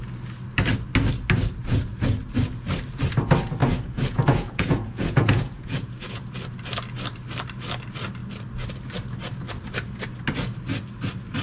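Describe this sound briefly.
Kitchen knife scraping the scales off a Korean rockfish.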